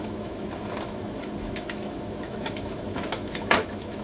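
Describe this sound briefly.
Irregular small metallic clicks and ticks of an Allen key against the heatbed's mounting screws as Nylock nuts are threaded and tightened onto them, over a steady hum.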